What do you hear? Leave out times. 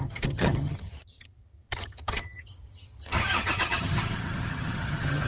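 Car door opened and shut with a few knocks and clicks.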